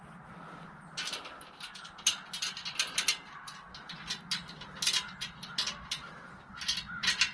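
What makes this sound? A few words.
metal parts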